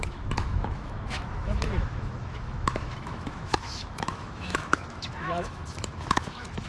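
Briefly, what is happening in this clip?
Pickleball paddles hitting a plastic ball: a scatter of sharp pops through the whole stretch, from the rally on this court and from games on the neighbouring courts, with faint voices now and then.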